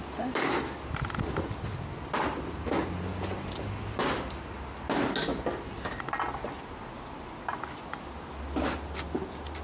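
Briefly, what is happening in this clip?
Fresh green bean pods snapped by hand: about a dozen sharp, crisp snaps at irregular intervals.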